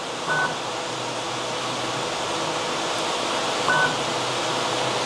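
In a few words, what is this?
3D printer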